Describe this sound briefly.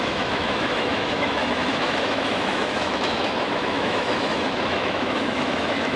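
Freight cars of a manifest train rolling steadily past on the near track: the continuous noise of steel wheels running on the rails.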